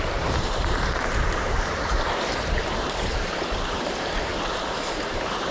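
Shallow, gravelly trout stream running steadily, with wind buffeting the microphone, strongest in the first couple of seconds.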